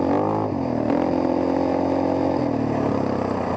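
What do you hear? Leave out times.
Quad (ATV) engine running steadily while riding.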